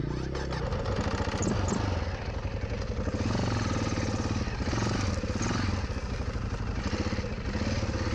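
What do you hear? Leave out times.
Dirt bike engine running while being ridden slowly over a rough trail, the throttle opened and closed again and again so the engine note rises and falls.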